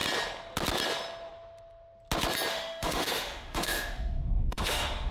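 AK-pattern rifle firing six unsuppressed shots at an uneven pace over about five seconds. Steel targets give a lingering metallic ring between the shots.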